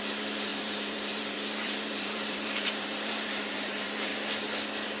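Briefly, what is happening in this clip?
Pressure washer running.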